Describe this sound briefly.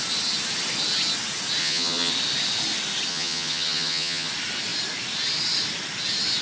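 Steady outdoor insect chorus, a high buzzing band with a fast pulsing texture.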